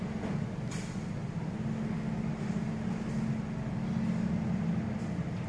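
Steady mechanical hum with a held low tone, with a few brief hisses.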